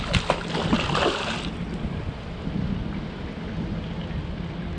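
Wind buffeting the microphone over water lapping against a dock, with a brief louder rush of noise and a few clicks in the first couple of seconds.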